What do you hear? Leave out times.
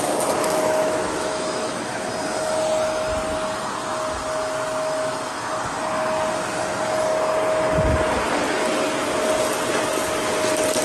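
Shark Navigator upright vacuum running with a steady motor whine while picking up small debris off a bare concrete floor; its brushroll crunches and crackles as it hits the debris, giving scattered sharp clicks.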